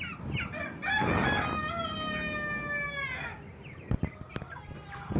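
Brahma chickens calling: a few short chirpy calls, then a cockerel's long, drawn-out crow lasting over two seconds that drops at the end. A few sharp clicks follow, and a loud burst of noise comes in just before the end.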